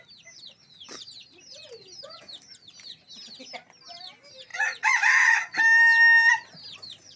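A rooster crows once about four and a half seconds in, ending on a long held note, and this is the loudest sound. Small birds keep up a constant high chirping throughout.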